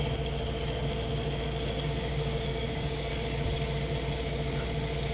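Electric potter's wheel running with a steady hum while a metal trimming tool shaves a continuous ribbon of stiff, nearly dry clay off the spinning cylinder.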